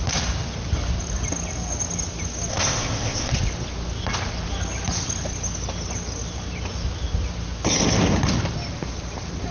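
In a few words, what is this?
basketball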